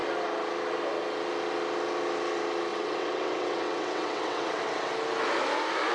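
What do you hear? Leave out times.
Drag car's engine held at high, steady revs on the starting line.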